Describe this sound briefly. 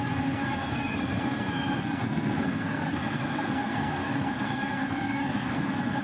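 Air horn of BNSF GE ES44DC diesel locomotives.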